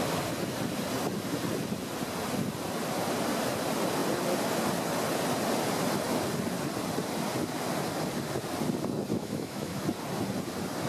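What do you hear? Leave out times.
A large waterfall of muddy floodwater rushing over a broad rock ledge: a loud, steady, unbroken rush of water, with some wind buffeting the microphone.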